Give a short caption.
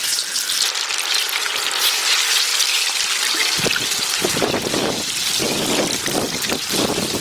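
Liquid pouring and splashing.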